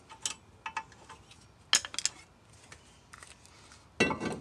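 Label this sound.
brake rotor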